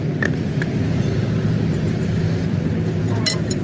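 Machinery running with a steady low hum, a few light clicks, and one sharp metallic clink about three and a half seconds in.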